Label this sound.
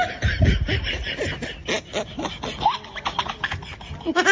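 laughter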